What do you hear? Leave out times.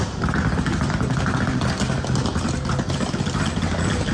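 A passenger train standing at the platform.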